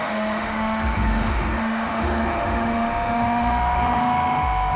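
Food processor motor running at speed as it grinds boiled chickpeas, a steady high whine with irregular low knocks from the load. The whine creeps slightly higher, then the motor is switched off at the very end and spins down.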